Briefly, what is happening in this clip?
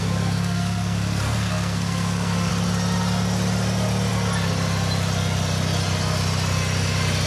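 Small engines of modified off-road riding lawn mowers running steadily as they crawl over rough ground.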